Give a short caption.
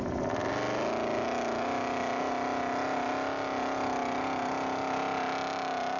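Off-road pickup truck's engine revving up and held at high revs under heavy load as it tows a heavy forklift through dirt.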